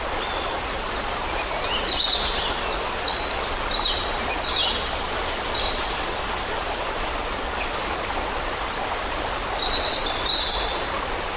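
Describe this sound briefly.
Shallow rocky stream running steadily, with small birds chirping now and then throughout.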